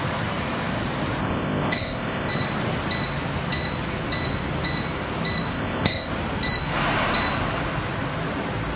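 Electric fireplace's control panel beeping: about ten short high beeps, evenly spaced a little over half a second apart, as its settings are stepped through, over a steady background hiss. A brief rush of noise comes near the last beeps.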